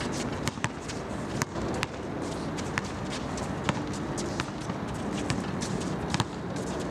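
Basketball players running on an outdoor court: scattered sharp knocks of the ball bouncing and shoes striking the court over a steady background noise.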